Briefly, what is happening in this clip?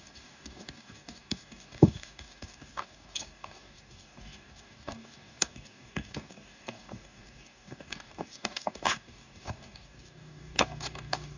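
Scattered light taps and clicks of hand food preparation at a table.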